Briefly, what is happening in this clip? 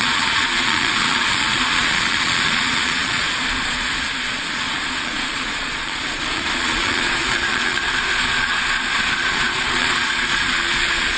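Ski-Doo 600 X-RS snowmobile engine running steadily at trail speed.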